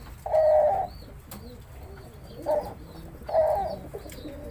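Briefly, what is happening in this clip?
Collared doves cooing.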